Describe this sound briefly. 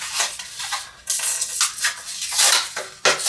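Toothbrush packaging being handled and opened by hand: a string of short, irregular rustles and scrapes.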